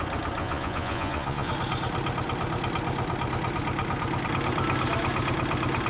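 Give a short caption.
Small fishing boat's open single-cylinder diesel engine running steadily with a fast, even chugging pulse.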